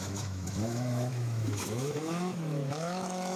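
An off-road 4x4's engine revving hard as it climbs dirt mounds, its pitch rising and falling several times as the throttle is worked.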